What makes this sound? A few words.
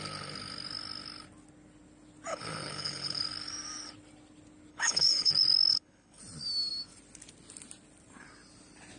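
dog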